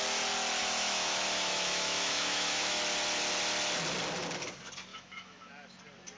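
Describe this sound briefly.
Garden tractor engine pulling a weight-transfer sled.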